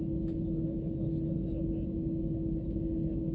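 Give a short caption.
Cabin noise inside an Airbus A320-214 as it taxis: a steady low rumble from its CFM56 engines with a constant hum, holding level without any rise in power.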